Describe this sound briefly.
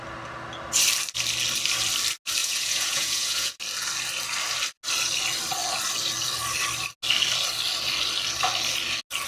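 Food sizzling in hot oil in a pan, with a few clinks early on as bell peppers are tipped from a plate onto frying vegetables and stirred.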